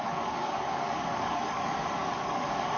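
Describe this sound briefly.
Handheld blowtorch burning with a steady rushing hiss as it heats oil paint on a canvas.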